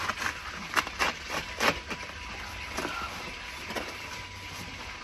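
Utility knife slitting packing tape and corrugated cardboard along the seam of a large flat shipping box: a string of irregular, short scratchy cuts and crackles.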